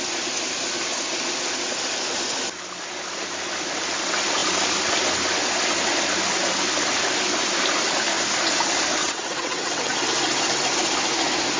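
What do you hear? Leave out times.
Steady rushing of a stream and small waterfall, an even hiss of water that jumps in level and tone several times.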